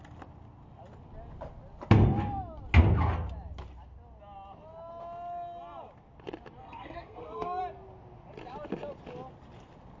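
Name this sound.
BMX bike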